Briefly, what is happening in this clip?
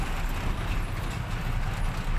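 Truck engine running steadily with road noise, heard from inside the cab while driving.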